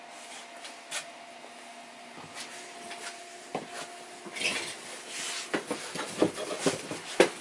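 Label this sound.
handling noise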